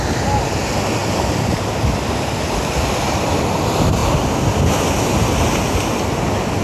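Ocean surf washing and breaking over rocks below a sea cliff, with wind buffeting the microphone in low gusts, the strongest about four seconds in.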